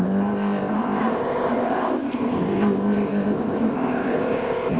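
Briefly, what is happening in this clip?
Ferrari sports car engine heard from inside the car.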